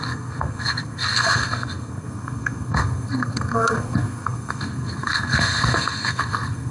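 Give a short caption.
Scattered clicks and taps on a computer keyboard, a few at a time with pauses between, over a low steady hum.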